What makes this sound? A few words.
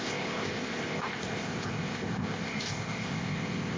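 machinery hum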